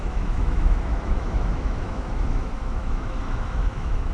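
Surf breaking on a sand beach, a steady wash of waves, with wind buffeting the microphone in an uneven low rumble that is the loudest part.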